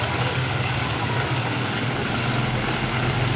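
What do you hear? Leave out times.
Chicken thighs deep-frying in a pot of hot oil, a steady bubbling sizzle, over a steady low hum.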